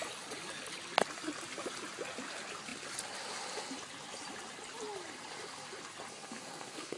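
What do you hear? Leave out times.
Steady outdoor background hiss.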